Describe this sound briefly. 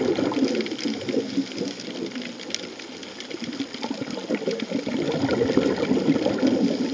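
Water noise picked up by an underwater camera.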